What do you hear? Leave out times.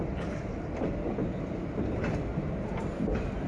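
Passenger train wheels running over rail joints and points, heard from the side of the coach.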